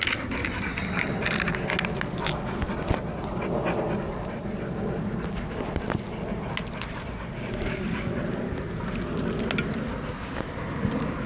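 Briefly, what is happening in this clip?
Dogs panting and moving about on their leashes, with scattered sharp clicks and clinks throughout.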